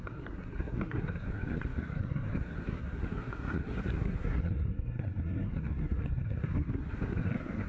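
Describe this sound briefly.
Honda CB500 parallel-twin engine running at speed, largely buried under heavy wind noise on the bike-mounted camera's microphone.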